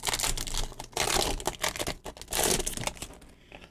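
Foil Pokémon booster pack wrapper crinkling in the hands in about four short bursts, as the pack is handled and its cards are pulled out.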